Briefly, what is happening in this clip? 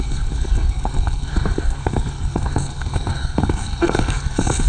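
Hoofbeats of a horse ridden around a sand arena, a run of short, irregular dull knocks, over a steady low rumble.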